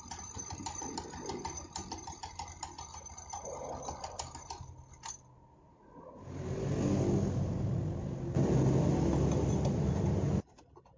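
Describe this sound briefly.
Honda Genio scooter's exposed CVT running: the engine turns the drive pulley, belt and clutch with a fast metallic jingling rattle and clatter. The mechanic takes these for a loose ring on the clutch assembly and a stretched, unsteady drive belt.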